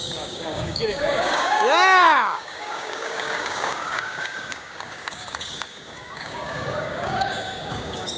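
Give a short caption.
A basketball bouncing on a hardwood gym court during play, with voices of players and spectators in the big hall.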